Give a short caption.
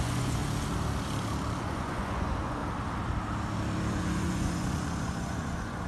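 Road traffic.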